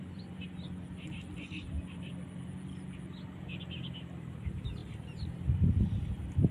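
Small birds chirping in short scattered bursts over a steady low hum. Near the end, loud low rumbling takes over.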